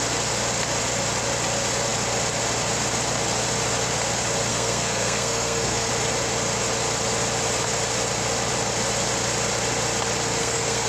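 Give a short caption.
LASKI F500H stump grinder's engine running steadily while the machine stands parked, not cutting.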